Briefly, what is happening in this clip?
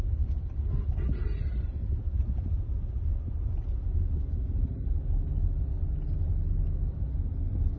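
Steady low rumble of a car driving, heard from inside the cabin: road and engine noise with no break.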